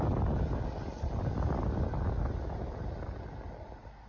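Low, gusty rumbling noise on the microphone, loudest at the start and fading away over the next few seconds.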